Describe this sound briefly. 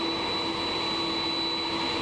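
Airbus A330-303's General Electric CF6-80E1 jet engines running at idle after pushback: steady jet noise with an unchanging high whine over a lower hum.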